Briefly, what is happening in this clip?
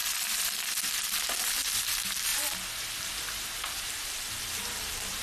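Sliced onions sizzling loudly as they are tipped into hot sunflower oil in a frying pan.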